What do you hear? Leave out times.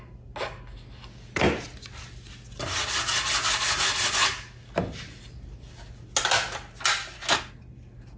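Hand file and sandpaper rubbing along the edge banding of a plywood panel, easing and smoothing the trimmed edge.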